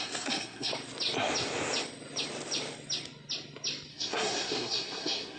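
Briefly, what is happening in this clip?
Digging in dry soil at a burrow.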